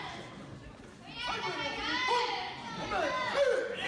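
Spectators shouting and calling out, several raised, high-pitched voices overlapping. They are quieter for the first second and grow busier and louder after that.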